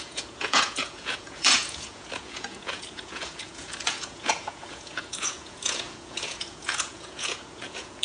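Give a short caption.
Metal spoons and forks clinking and scraping against ceramic plates at irregular intervals as two people eat, with some chewing.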